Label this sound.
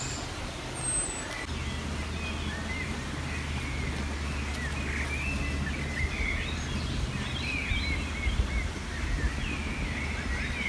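birds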